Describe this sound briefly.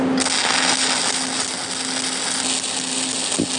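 7018 stick (SMAW) electrode arc welding a vertical-up fill pass.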